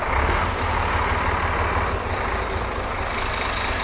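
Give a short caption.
Intercity coach's diesel engine running at idle: a steady low rumble, with a rushing noise above it that swells and fades a few times.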